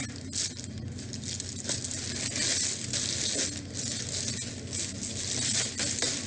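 Clear plastic wrapping crinkling and rustling in several surges as a laptop is slid out of its plastic sleeve.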